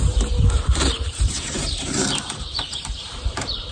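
Small birds chirping with many short, falling calls, over a few soft handling thumps and rustling as masking tape is peeled off a plastic kayak hull.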